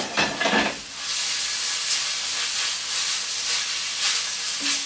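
A few knocks as the lid comes off an enamelled casserole. Then sliced onions sizzle steadily as they fry in oil.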